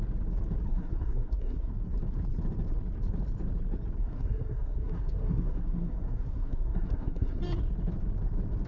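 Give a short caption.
Vehicle driving along a rough dirt plantation road: steady low engine and road rumble.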